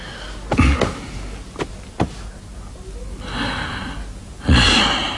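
A man breathing in and then letting out a heavy sigh near the end, with a few light clicks earlier on.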